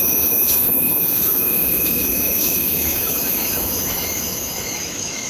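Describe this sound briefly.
Night insects chirring.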